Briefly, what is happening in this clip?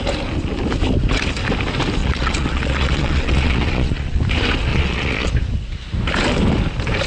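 Wind buffeting the microphone as a 2020 Norco Sight mountain bike rides fast down a dirt trail, with tyre noise on the dirt and frequent clicks and rattles from the bike over the bumps.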